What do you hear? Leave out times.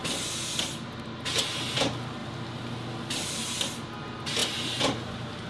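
Shanklin A26A automatic L-bar shrink-wrap sealer running through its packaging cycle.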